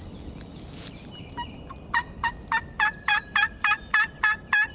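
A man imitating a hen turkey's yelping with his own voice, hand cupped over his mouth. About two seconds in, a run of about ten short notes comes three or four a second, each dropping in pitch.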